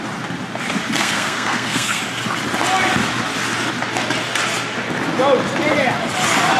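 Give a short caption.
Ice rink din during a hockey game: skates scraping, sticks and puck clacking, and sharp knocks of the puck and players against the boards, mixed with scattered shouts and voices from players and spectators.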